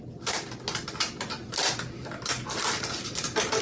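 Packs of false lashes being handled and stacked by hand: a series of light clicks and taps, about six, with one louder clack a little under two seconds in.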